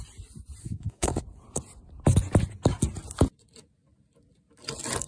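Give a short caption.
Handling noise from a phone camera being moved and rubbed while someone crawls under a vehicle.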